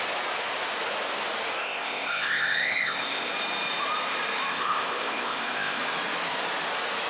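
Steady, loud rushing and splashing of water in an indoor water park, with a few faint distant voices rising and falling about two to five seconds in.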